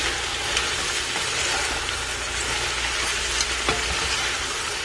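Shredded cabbage sizzling in hot oil in a pot as it is stirred with a wooden spatula, sautéing to soften. The sizzle is steady, with a few light scrapes of the spatula.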